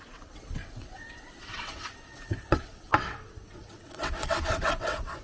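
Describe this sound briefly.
Kitchen knife scraping scales off a croaker fish on a wooden cutting board: quick, repeated rasping strokes.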